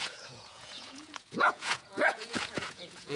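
A dog barking twice, about half a second apart, near the middle.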